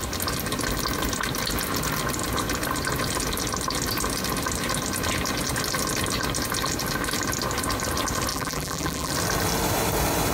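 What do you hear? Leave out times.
Pot of water heating toward a boil: faint scattered ticks and small pops.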